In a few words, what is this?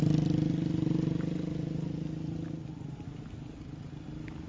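motorcycle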